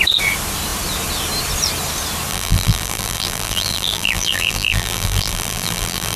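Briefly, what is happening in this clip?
Male black-headed bunting singing.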